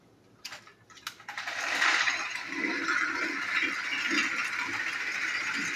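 Battery-powered toy train engines running along plastic track: a steady whir and rattle from their small motors and gears, beginning about one and a half seconds in after a few light clicks.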